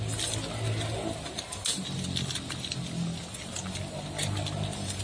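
Wood cooking fire crackling under a wok, with scattered small pops and one sharper pop about one and a half seconds in, over a low steady hum.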